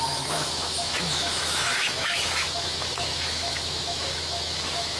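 Forest ambience: a steady high insect drone with a faint short note repeating a few times a second. A brief call sounds right at the start, and a few soft clicks and rustles come around one and a half to two and a half seconds in.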